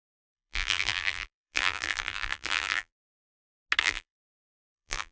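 Quick typing on a computer keyboard in short bursts: a run of keystrokes about a second in, a longer run right after, a short run about four seconds in, and one brief click near the end, with dead silence between them.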